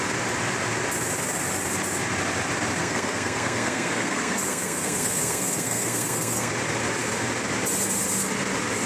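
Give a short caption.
Steady rush of a paint spray booth's ventilation, with the high hiss of a gravity-feed compressed-air spray gun cutting in and out as the trigger is pulled. The hiss comes in short spells early on.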